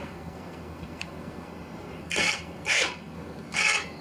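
Cordless driver running in three short bursts, the first about two seconds in, driving a screw to fasten a straight-edge jig to a plywood panel.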